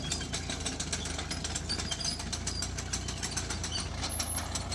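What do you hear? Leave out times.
Small engine of a Panther crawler garden tractor running steadily under way.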